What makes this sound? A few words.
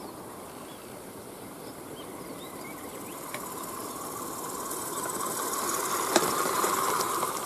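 RC car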